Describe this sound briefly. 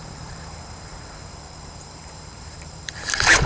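Baitcasting reel winding in a spinnerbait against quiet riverbank ambience with a faint steady high-pitched ringing.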